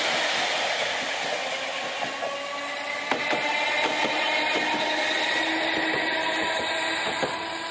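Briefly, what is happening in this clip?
Chikuho Electric Railway 3000 series articulated car passing at close range.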